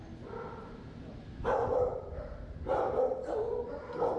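Shelter dogs barking in their kennels: a quieter stretch, then a run of loud barks in quick succession from about one and a half seconds in.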